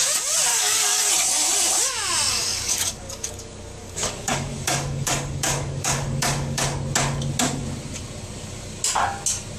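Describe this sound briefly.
Air-powered wire brush running against frame-rail steel, its pitch dipping and wavering as it is pressed into the metal, cleaning it to bare metal ahead of welding.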